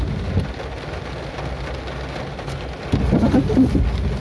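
Rain on a parked car over a low steady hum. A windshield wiper sweeps across the wet glass, with a short rubbing sound a little after three seconds in.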